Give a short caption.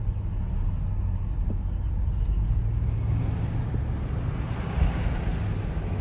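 Car road noise heard from inside the cabin while driving: a steady low rumble of engine and tyres, with a few louder swells of traffic noise as other vehicles pass.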